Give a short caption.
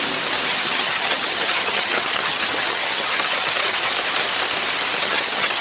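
Steady rain falling, an even hiss of drops pattering on the porch and wet ground.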